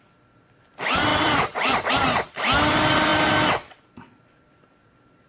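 Milwaukee 18V cordless drill/driver running unloaded, its motor whining in short trigger bursts that rise and fall in pitch, then holding a steady speed for about a second before stopping. It runs on its rebuilt NiCd battery pack.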